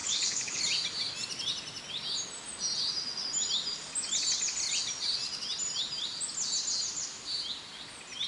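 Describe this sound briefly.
Steady rush of a small waterfall and stream, with birds chirping over it in a quick phrase repeated over and over.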